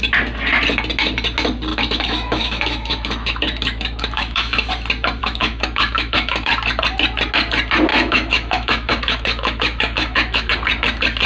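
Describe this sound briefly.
Metal fork beating raw eggs in a small wooden bowl.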